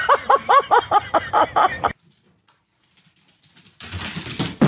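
Small dog yelping in a rapid series of about ten high yelps, each rising and falling in pitch, which stop abruptly. Near the end comes a short noisy scuffle.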